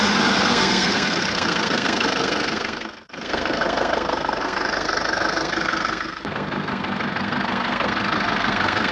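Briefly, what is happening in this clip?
Truck engine sound running with a knocking idle.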